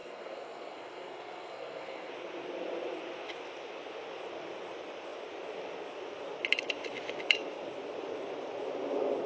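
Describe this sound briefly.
Red-winged blackbird pecking at sunflower seeds and peanuts on a wooden feeder board right by the microphone: scattered sharp taps and cracks of beak on seed shells and wood.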